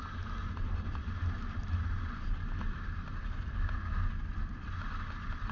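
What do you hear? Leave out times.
Wind rumbling and buffeting on a GoPro Hero 8's microphone during a fast ski descent, over the steady hiss of 4FRNT Devastator skis sliding on snow.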